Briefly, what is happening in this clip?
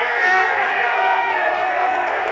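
A crowd of men shouting all at once around a truck, many loud voices overlapping without a break.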